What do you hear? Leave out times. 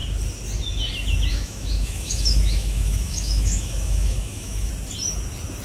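Wild birds chirping and calling softly over a low rumble.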